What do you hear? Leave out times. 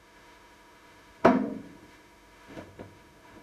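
Hands working a boiler circuit board and its plastic wiring connectors.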